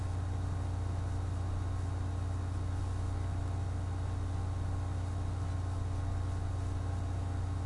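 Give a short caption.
A steady low hum with a few faint steady higher tones, unchanging throughout, with no other sounds.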